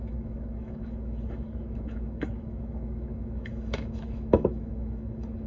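A person sipping and swallowing soda from an aluminium can, with a few small clicks and mouth sounds, the loudest about three quarters of the way through, over a steady low hum.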